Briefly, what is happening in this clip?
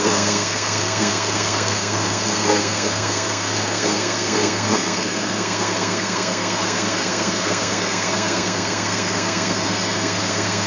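Kärcher pressure washer running steadily: a constant motor hum under the hiss of the high-pressure jet blasting grime off a plastic sun lounger.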